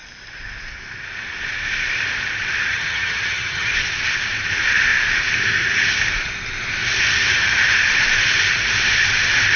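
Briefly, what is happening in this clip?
Skis hissing and scraping over groomed piste snow during a fast run, with wind rumbling on the microphone.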